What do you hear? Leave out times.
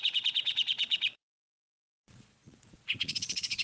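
Songs of two bulbuls, the kapas tembak and the cucak jenggot (grey-cheeked bulbul), in clear phrases of rapidly repeated notes separated by short pauses.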